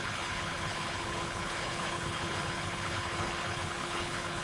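Steady road and engine noise inside a Citroën XM's cabin while cruising: an even hiss with a faint steady hum and a higher faint whine.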